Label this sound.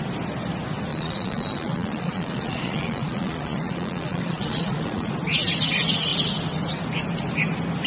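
bird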